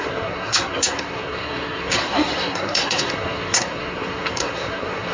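A metal spoon clinking and tapping against a bowl several times, in short sharp irregular clicks.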